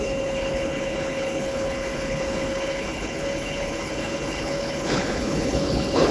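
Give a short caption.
MF77 Paris Métro train standing at the platform, its onboard equipment giving a steady electrical hum.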